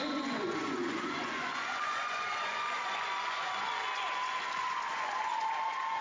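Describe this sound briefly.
Basketball game sounds in a gym: a basketball bouncing on the court among many overlapping voices of spectators and players calling out.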